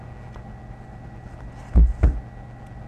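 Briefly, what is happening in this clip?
Steady low electrical hum and hiss.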